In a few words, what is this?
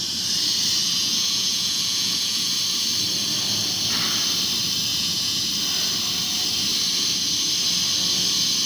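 welding arc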